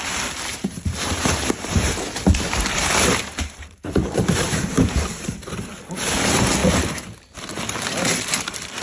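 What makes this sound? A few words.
packing material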